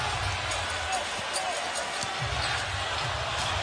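Arena crowd noise with a basketball being dribbled on the hardwood court, its bounces heard as short thuds over the crowd.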